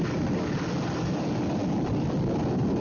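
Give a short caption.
Mass temple-festival fireworks (vedikettu), thousands of firecrackers going off so fast that they merge into one loud, unbroken din.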